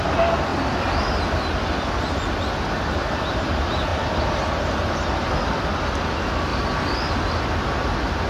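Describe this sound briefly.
Steady outdoor rumble, like road traffic.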